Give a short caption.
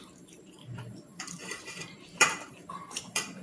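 Fingers mixing rice on a steel plate, with scattered clicks and taps of hand and food against the metal.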